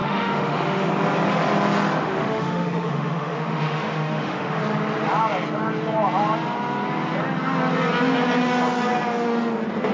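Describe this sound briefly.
Several four-cylinder short-track race cars running laps on an asphalt oval. The pitch of their engines rises and falls in repeated waves as the cars accelerate and pass through the turns.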